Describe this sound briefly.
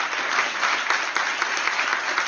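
Audience applauding, steady, dense clapping from a crowded room after a presentation ends.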